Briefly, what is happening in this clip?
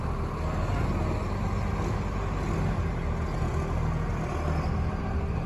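Engines of lowered vintage trucks, an International cab-and-chassis truck and a late-1950s Chevrolet pickup, rumbling steadily as they drive slowly past on a brick street.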